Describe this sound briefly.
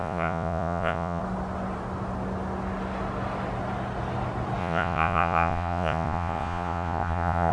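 Coyote calls: scattered short yips.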